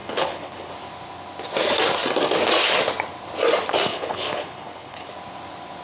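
Cardboard model-kit box being turned over in the hands: faint rubbing and rustling, one short sharp knock a little past halfway, and quiet stretches between.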